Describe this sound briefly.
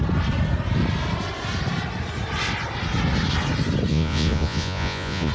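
Radio-controlled model airplane flying high overhead, its motor heard as a steady distant drone whose pitch wavers slightly, over an uneven low rumble.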